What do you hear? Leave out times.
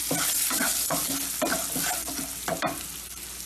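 Tempering for pongal (cashews, curry leaves, green chillies, pepper and cumin) sizzling in hot ghee and sesame oil in a non-stick kadai, stirred with a wooden spatula that scrapes and knocks against the pan at an irregular pace.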